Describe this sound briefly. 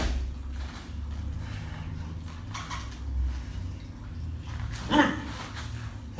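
Three sharp impacts from a martial artist's stamps and strikes in a Chen taichi cannon-fist (Pao Chui) form on foam mats.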